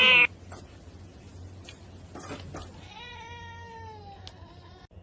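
Two cries from a small pet. A short, loud, high cry comes right at the start and cuts off abruptly, and a longer, quieter call slowly falls in pitch from about three seconds in.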